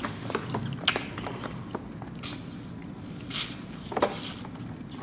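Milk being sipped through a straw from a small carton: quiet sucking and swallowing with small clicks, and two short hissing sounds about three and a half and four seconds in.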